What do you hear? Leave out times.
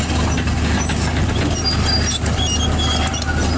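Komatsu PC220LC-8 excavator's six-cylinder diesel engine running steadily as the machine travels on its steel tracks, a loud continuous low rumble with intermittent high-pitched squeaks.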